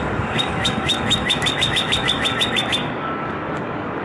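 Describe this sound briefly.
Northern cardinal singing.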